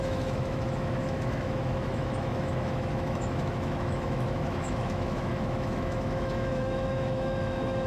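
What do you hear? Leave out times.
ASV RT-40 compact track loader's diesel engine running steadily under way, heard from inside the cab, with a whine that changes pitch and drops in and out.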